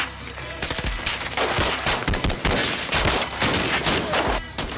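Rapid gunfire: many shots fired close together in quick bursts, like automatic weapons.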